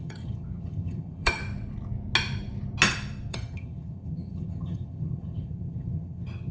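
A metal spoon and a ceramic bowl clink sharply against a ceramic platter three times, from about one and a half seconds in to three seconds, then a fainter fourth time, while coleslaw is scraped out of the tipped bowl. Softer scraping ticks follow.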